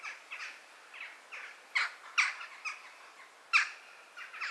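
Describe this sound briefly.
A chorus of wild birds calling: dense, rapid chattering calls, with a few thin high chirps and some low hooting notes.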